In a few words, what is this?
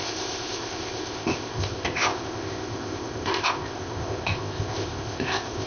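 frying pan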